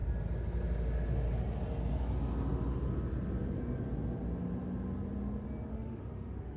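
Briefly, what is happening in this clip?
Huanghai DD6181S03 articulated city bus running, with street traffic around it.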